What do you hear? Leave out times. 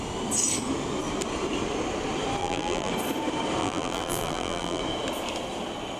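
A 1992 stock London Underground Central Line train pulling out of the station.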